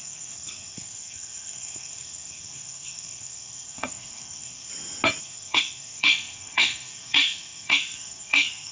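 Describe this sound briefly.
Sharp knocks with a metallic ring as the steel socket of a palm-harvesting chisel (dodos) with a broken wooden handle is struck against a wooden beam: a few scattered blows.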